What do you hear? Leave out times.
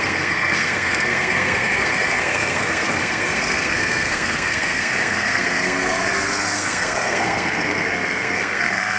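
A group of classic mopeds riding together, their small two-stroke engines running steadily.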